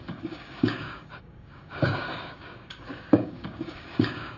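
A woman breathing heavily and sighing, with a few soft thumps.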